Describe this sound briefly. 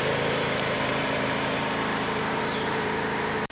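Steady engine and road noise of a car driving.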